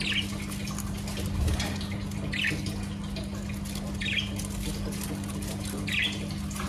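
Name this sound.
cockatiel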